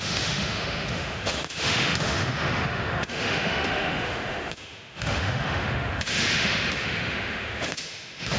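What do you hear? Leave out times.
Volleyballs slapping off forearms and hands and bouncing on a hardwood gym floor, many sharp hits echoing over a constant hall din.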